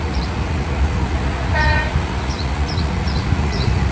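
A short horn toot about two seconds in, over a steady low rumble, with birds chirping.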